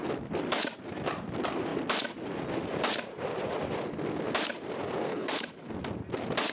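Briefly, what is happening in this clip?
Semi-automatic AR-style rifle fired in a steady string.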